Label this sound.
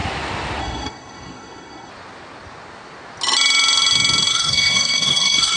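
alarm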